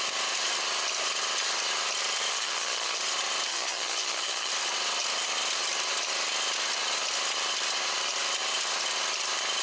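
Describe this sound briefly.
Engine of a tobacco transplanting machine running steadily at an even speed while the planter works along the rows, heard close up from on the machine.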